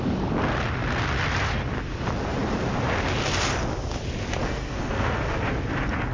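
Wind buffeting a handheld camera's microphone under a tandem parachute canopy in flight: a loud, steady rush with a heavy low end.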